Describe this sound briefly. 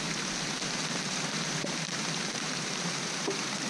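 Steady hiss of heavy rain.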